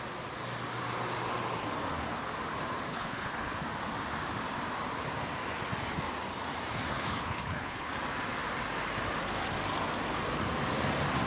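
Road traffic noise: cars passing, a steady rush of engine and tyre noise that swells a little now and then.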